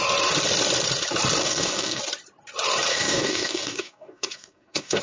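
Domestic sewing machine stitching elastic onto a cloth face mask, running in two steady runs with a brief stop between them, then a few sharp clicks near the end as the thread is snipped with scissors.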